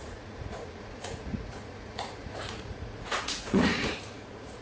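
White slime being pressed and kneaded by hand, giving small scattered clicks and crackles, with one louder, longer sound a little under four seconds in.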